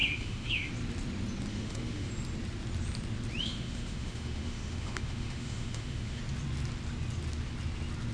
Soundscapes > Nature
Light spring rain and kids and birds MAY 13 2025 vTWO
A nice surprise for me while I was recording in a small, Midwestern USA town. A nice, light shower with small sprinkles supplementing the Robin singing. Occasionally, you will hear kids in the distance playing in a popular local park. The best part of this recording, I think, was when I was actually in the moment with my headphones on recording it. The light rain sprang up, and continued even with a majority blue sky! Hope you enjoy this natural, small-town peaceful soundscape. Recording done on Monday May 13, 2025 using the following equipment: Zoom F4 recorder Lom UsiPro Omnidirectional microphone with furry windscreen